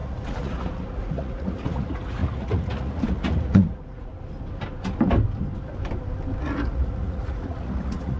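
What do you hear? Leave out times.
Wind buffeting the microphone aboard a small fishing boat, with water washing around the hull and a faint steady hum beneath. A few short knocks come through.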